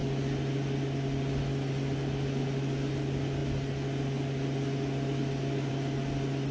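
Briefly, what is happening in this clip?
A steady, low machine hum with a few fainter steady tones above it.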